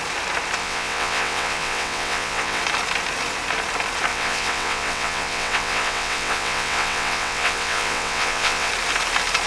Yville-sur-Seine, France - Hopper dredger emptying
An hopper dredger cleans the Seine bed every day. One of this boat, called the Jean Ango, is berthed here like on the left on the aerial view. This hopper dredger is pushing the collected stones in an abandoned quarry, using two big metal tubes. Pushing the stones makes enormous noises and a very staggering nuisance for the neighbours. The recording contains in first the end of a cuve and at the middle of the time, a new tank. It was hard to stay here as the sound level was high. The boat volume is 5000 m³. It makes this nuisance during a very long time and also by night.